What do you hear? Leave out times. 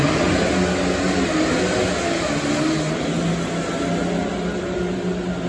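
Pulling tractor's engine running flat out under heavy load as it drags a weight-transfer sled, echoing inside a large metal arena.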